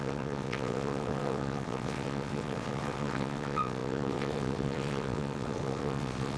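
Wind buffeting the microphone over the rush of water along the hull of a sailboat under way, a steady noisy wash. A brief faint squeak is heard about three and a half seconds in.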